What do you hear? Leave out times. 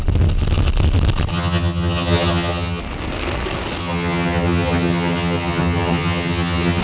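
Falcon 9 rocket's nine Merlin 1D first-stage engines at liftoff and climb-out: a loud, continuous rumble that stays steady throughout.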